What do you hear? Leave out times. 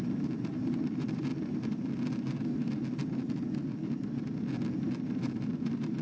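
Steady low roar inside the cabin of an Airbus A340-600 climbing after takeoff: its four Rolls-Royce Trent 500 engines and the airflow over the fuselage, unchanging in level.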